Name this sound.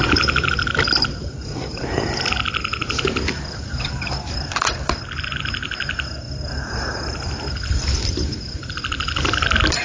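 insects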